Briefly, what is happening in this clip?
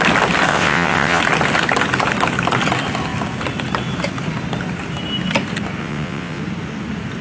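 Two rounds of hand-clapping from a small standing crowd.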